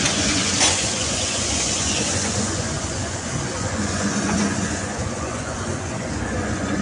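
Butter sizzling on a hot flat tawa griddle just after a spoonful is added. The sizzle is strongest at first and slowly dies down, with one short tap about half a second in.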